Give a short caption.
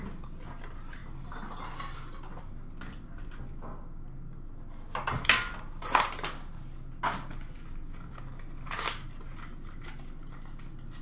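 Hard plastic card cases being handled and set down: scattered light clicks and clacks.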